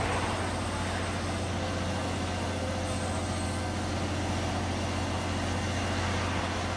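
Crane truck's engine running steadily, a constant low drone with a noisy wash over it.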